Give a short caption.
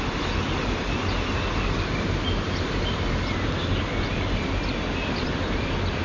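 Steady outdoor ambience: a low rumble of wind on the action camera's microphone mixed with distant traffic, with faint high wavering chirps running through it.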